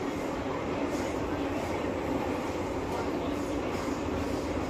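First-generation MTR M-Train, a Metro-Cammell electric multiple unit, running steadily between stations: a continuous rumble of wheels on rail under a constant hum.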